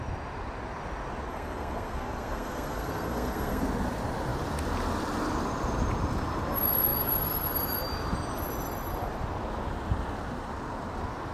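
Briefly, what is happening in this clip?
Street traffic: a steady rumble of road noise.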